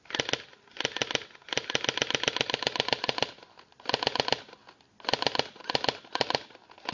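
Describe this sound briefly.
Electric airsoft M16 (AEG) firing with no magazine fitted, its motor and gearbox cycling in rapid full-auto bursts: about eight bursts of quick, even clicks.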